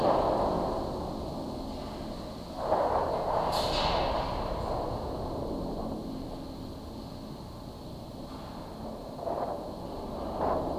Wind in a metallic stairs structure, recorded with a contact microphone.